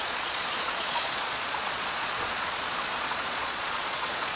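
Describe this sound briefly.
Steady rain falling, an even hiss throughout.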